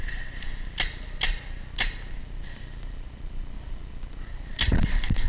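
Paintball marker shots: three sharp pops about half a second apart half a second in, then a louder cluster of pops and heavy thuds near the end.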